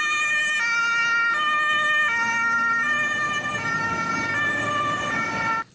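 Two-tone siren of a German fire engine, alternating between two pitches about every three-quarters of a second over a low rumble of the truck and traffic. It cuts off sharply near the end.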